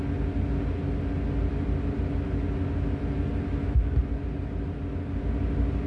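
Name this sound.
machinery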